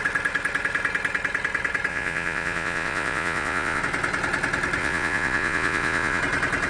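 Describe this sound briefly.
Piaggio Ape Classic auto-rickshaw's 435 cc single-cylinder diesel engine idling steadily with an even, rapid beat.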